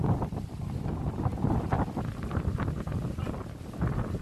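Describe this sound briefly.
Wind buffeting the phone's microphone in uneven gusts, a low rumbling roar that swells and eases.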